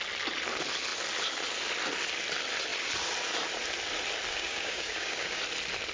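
Chicken drumsticks sizzling steadily in hot oil in a cast-iron kazan, as they are turned with tongs.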